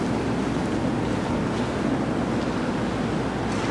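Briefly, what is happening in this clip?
Steady hiss of room noise in a large church, with a few faint brief sounds over it.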